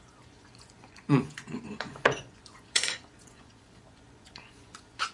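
Close-miked eating sounds: a wooden spoon, a glass bowl of broccoli-and-cheese rice and the mouth taking a spoonful. About five sharp clicks and smacks are spaced out over a few seconds, the loudest in the middle.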